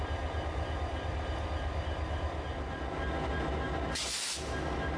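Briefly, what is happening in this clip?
Diesel-electric locomotives idling steadily, heard close to an SD40-3 with its 16-cylinder EMD 645 engine: a deep, even rumble with a constant engine drone.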